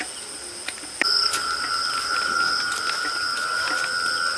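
Crickets chirring steadily, a louder one joining about a second in. A few short clinks of stacked stainless-steel plates and bowls being carried, the sharpest near the end.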